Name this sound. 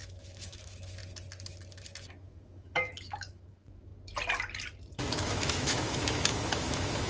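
boiling water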